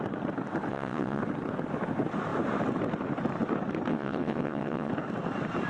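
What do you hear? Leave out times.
Steady jet roar from a KLM Fokker twin-jet's two rear-mounted Rolls-Royce Tay turbofans as it flies overhead, mixed with wind on the microphone.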